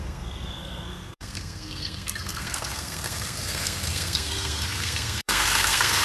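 Peeled field beans (avarekalu) tipped into hot oil in a steel kadai, setting off a crackling sizzle that builds and grows louder near the end as they deep-fry.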